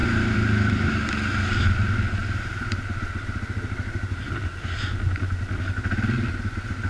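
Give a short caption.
ATV engine running under way on a dirt trail.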